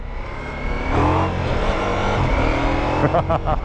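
Ducati Multistrada V4 S's 1158 cc V4 engine accelerating hard from walking pace on a wet road, shifting up from first to third gear as speed climbs, heard with wind on the bike-mounted microphone.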